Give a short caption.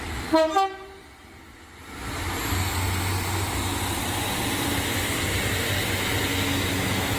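Trains at a station platform: first a train standing with a deep, heavy rumble and a steady whine.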